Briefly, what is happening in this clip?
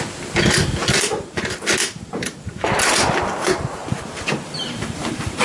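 Type 99 bolt-action rifle (7.7 mm Arisaka) fired several times.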